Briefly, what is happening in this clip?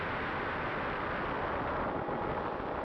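Freewing F-86 Sabre RC jet heard from its own onboard camera in flight: a loud, steady rush of airflow and electric ducted fan.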